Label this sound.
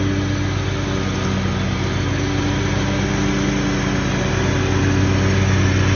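riding mower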